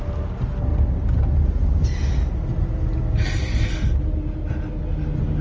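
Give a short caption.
Low rumble of a car driving, heard inside the cabin, with a woman's heavy, gasping breaths.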